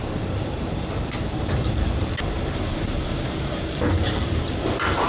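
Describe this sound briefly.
Kitchen clatter: a handful of sharp, irregular clinks and knocks over a steady background hum.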